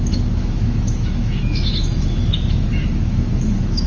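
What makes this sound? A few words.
birds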